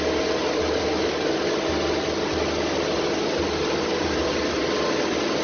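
The radial engines of a B-17 Flying Fortress running steadily with a low throb, heard from inside the fuselage as the bomber rolls along the runway.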